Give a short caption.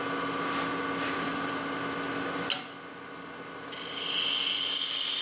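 Wood lathe running with a steady motor hum while a turning tool scrapes the top of a spinning boxwood lid, a light finishing cut. The cutting hiss comes and goes.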